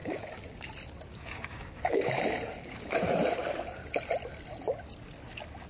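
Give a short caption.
Water splashing and sloshing in the shallows as a hooked grass carp thrashes at the bank while a landing net is worked in the water.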